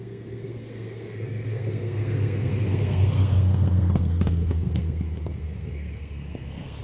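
A motor vehicle passing close by on the road: a low engine rumble with tyre hiss that swells to its loudest about three and a half seconds in, then fades away. A few sharp clicks sound near the loudest point.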